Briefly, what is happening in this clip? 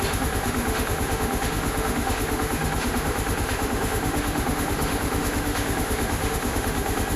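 Belt-driven oil expeller (screw press) running steadily under power: a continuous mechanical drone with a fast, even low pulse and light clicking throughout.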